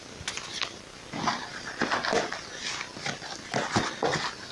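Cardboard box being handled and its taped flaps opened by hand: faint scattered clicks and rustles, the sharpest click a little over two seconds in.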